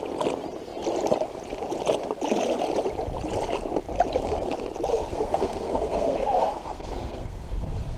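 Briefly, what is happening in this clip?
Water sloshing and gurgling against a float tube as it is moved through the lake, uneven and continuous, with some wind rumble on the microphone in the later part.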